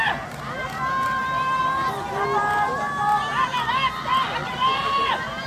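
Several people shouting encouragement at once, overlapping high-pitched calls, many of them held long.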